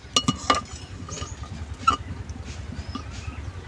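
A metal spoon clinking and knocking against a pot of boiling potatoes as one is fished out to test whether it is done: a few sharp knocks in the first second and another about two seconds in.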